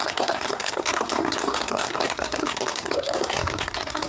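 A small crowd applauding: dense, irregular hand claps from many people at once, with a brief voice near the end.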